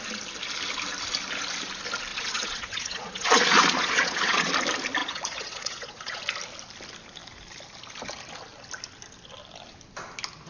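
Water pouring from a plastic jerrycan into a plastic drum of liquid sulfur solution, gushing and splashing. The flow is loudest about three seconds in, then thins to a weaker trickle.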